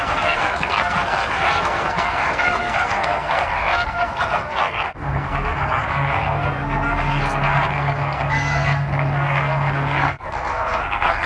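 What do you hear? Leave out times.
A large flock of flamingos calling together, a continuous dense goose-like honking and gabbling from many birds at once.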